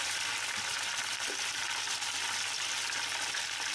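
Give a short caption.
Hot oil sizzling steadily in a copper deep-frying pot as pieces of food fry.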